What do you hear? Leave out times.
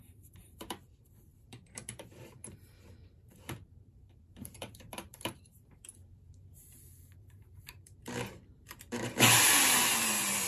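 Light clicks and taps as a steel mandrel and slug are fitted into a keyed drill chuck.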